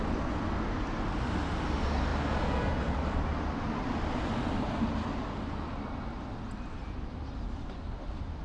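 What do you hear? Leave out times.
Road traffic on a city street: cars passing one after another, each swelling and fading away.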